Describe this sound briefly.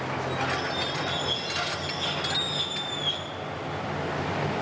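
Hitachi demolition excavators wrecking a building: a steady diesel engine drone with the crunch of breaking masonry.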